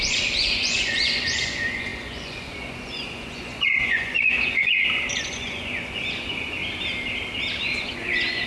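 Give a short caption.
Small birds chirping and twittering.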